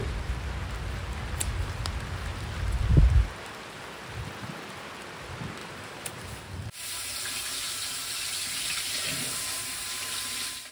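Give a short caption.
Rain falling on a garden, with a few footsteps on a wet wooden deck.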